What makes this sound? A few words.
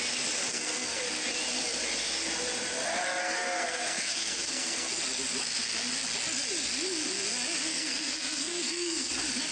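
sheep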